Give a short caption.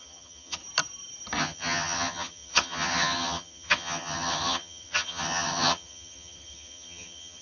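Round chainsaw file rasping across the cutters of a Stihl 070's chain as it is sharpened by hand.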